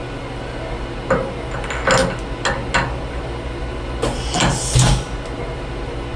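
A few light metal clicks as a tool holder is lined up against the spindle lugs of a Fadal CNC mill. About four seconds in comes a short blast of air, then a loud clunk as the air-actuated drawbar pulls the tool holder up into the spindle and clamps it, over a steady machine hum.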